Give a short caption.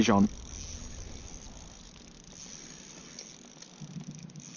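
Water slapping on a plastic fishing kayak and handling noise on the camera.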